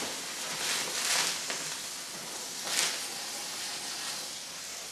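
Cut-open lithium battery burning, its lithium metal alight and jetting flame with a steady hiss that swells briefly about a second in and again around three seconds in.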